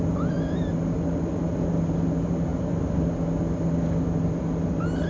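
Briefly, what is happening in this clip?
Young kittens mewing.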